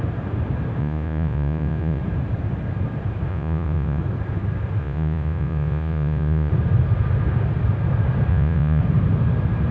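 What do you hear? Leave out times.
Airbus A320's IAE V2500 turbofan engines running at high power during a stationary ground engine run: a steady deep rumble with a faint whine above it, growing gradually louder as power is increased.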